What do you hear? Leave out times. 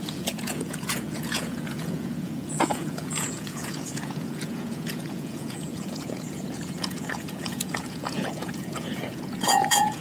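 A dog eating raw quail eggs from a glass bowl, with wet licking and chewing throughout.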